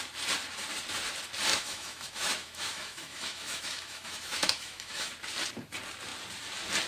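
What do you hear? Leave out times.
Water-resistant nylon of an Alpkit Hunka bivvy bag rustling and crinkling as it is pulled out of its stuff sack and unrolled.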